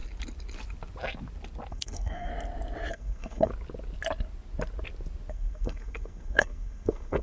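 Close-miked mouth sounds of chewing bread, as a series of short wet clicks, then swallows as milk is drunk from a glass.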